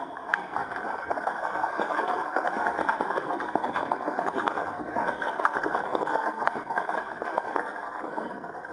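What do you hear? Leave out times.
Water rushing and splashing steadily along the hull of a Hurricane 1000 RC sailing yacht under way, heard close up from its deck.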